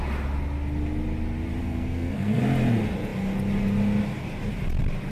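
A Ford Ka 1.0 three-cylinder engine running, heard from inside the cabin as the car drives at low speed. The engine note shifts in pitch about halfway through.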